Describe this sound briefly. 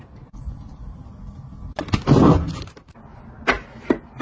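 Close-up handling sounds: a string of sharp clicks and knocks from plastic household gadgets and a taped cardboard parcel being handled, with short rustles in between.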